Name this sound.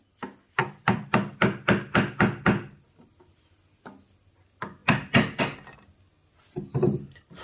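wood striking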